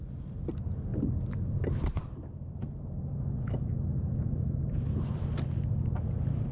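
Low steady rumble of wind and water around a kayak at sea, with a few faint clicks and one sharp knock about one and a half seconds in.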